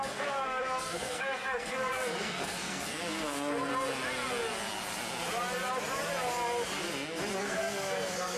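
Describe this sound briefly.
Two-stroke motocross bikes revving hard as they ride the dirt track, the engine pitch climbing and dropping over and over as the riders work the throttle and shift through jumps and turns.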